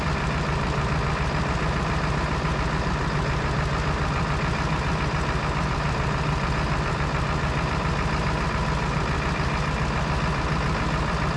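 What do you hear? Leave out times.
Ford 7.3L Powerstroke V8 turbo-diesel idling steadily. It has just been started after a fuel filter change and is running a little rough while it burps air out of the fuel lines.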